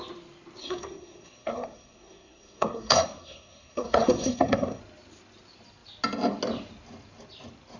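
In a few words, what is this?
drill press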